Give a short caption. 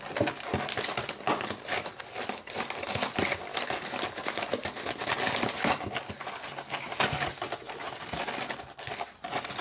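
Krispy Kreme doughnut bites cardboard box being torn open by hand: continuous crinkling and crackling of the paperboard, with sharp snaps.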